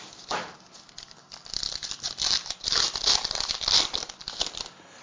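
Foil wrapper of a 2022-23 Origins basketball card pack being torn open and crinkled in the hands. A few sharp crackles come first, then about three seconds of steady crinkling.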